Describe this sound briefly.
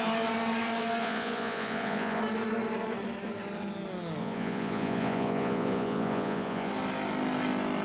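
Engines of a pack of Amateur 4 dirt-track race cars running hard together, several engine notes layered at once.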